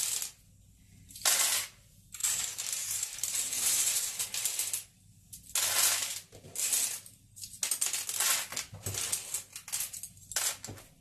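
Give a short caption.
Plastic keycaps from a Razer Cyclosa membrane keyboard clattering as handfuls are scooped up and dropped into a plastic bowl. The clatter comes in repeated bursts with short pauses between them.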